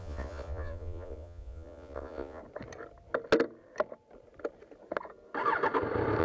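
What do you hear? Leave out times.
A few sharp clicks and knocks.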